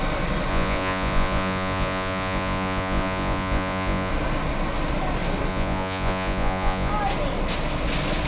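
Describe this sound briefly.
Cercanías commuter train heard from inside, slowing alongside a station platform and standing there: steady running and machinery noise.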